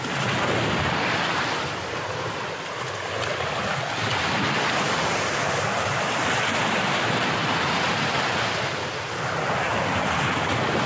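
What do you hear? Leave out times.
Ocean surf breaking on the shore.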